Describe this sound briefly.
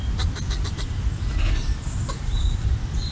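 Red squirrel chattering.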